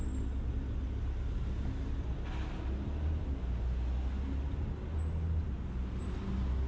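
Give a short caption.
Street traffic noise.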